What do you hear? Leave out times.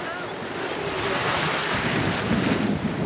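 Waterfall Geyser erupting: hot water splashing and surging in its pool, with wind rumbling on the microphone.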